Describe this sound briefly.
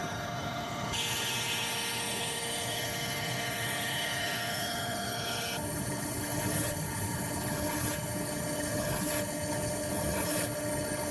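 Home-made CNC mill's multicopter-motor spindle running with a steady high whine while a small end mill cuts metal plate.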